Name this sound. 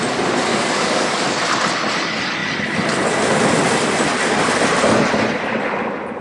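mechanical rattle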